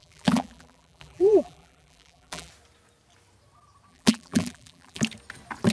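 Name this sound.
pipe knocking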